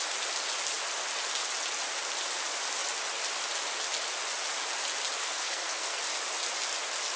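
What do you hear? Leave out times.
Heavy rain falling, a dense, steady hiss of drops.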